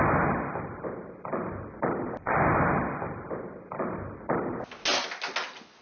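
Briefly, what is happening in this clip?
Knocks and clatter from a miniature desktop drum kit being put together by hand.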